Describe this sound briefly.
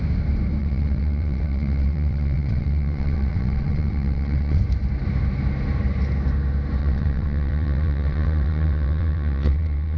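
Steady low rumble of a car driving at road speed, heard from inside the cabin: engine and tyre noise with no gear changes or hard revving.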